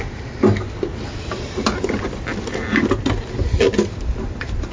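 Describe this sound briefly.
Scattered clicks, knocks and rubbing from a stiff wiring harness, its plastic loom and connectors being handled and worked into place by hand, with about half a dozen sharper knocks among softer rustling.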